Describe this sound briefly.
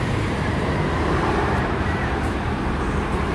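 Steady low motor-vehicle engine hum with traffic noise, and a few faint ticks.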